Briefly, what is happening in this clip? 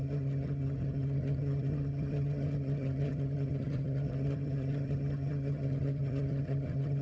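Parrot AR.Drone 2.0 quadcopter's four motors and propellers running in flight, heard from on board the drone: a loud, steady low hum made of several tones that waver only slightly as it manoeuvres.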